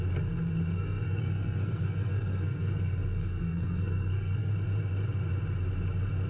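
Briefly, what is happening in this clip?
Small-block Chevy V8 of a mud-drag race truck idling, heard from inside the cab, its low rumble loping unevenly.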